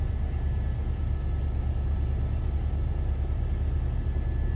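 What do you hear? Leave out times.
Helicopter in flight heard from inside the cabin: a steady, loud low rotor drone with a faint high engine whine above it.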